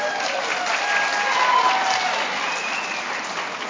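Auditorium audience applauding, with a few voices calling out over the clapping. The applause swells to its loudest about two seconds in, then fades.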